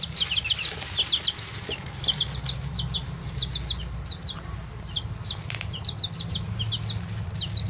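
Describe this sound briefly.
Baby chicks peeping.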